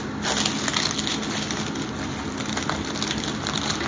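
Small plastic bags of diamond-painting drills crinkling and rustling as a stack of them is flipped through by hand, with many small crackles.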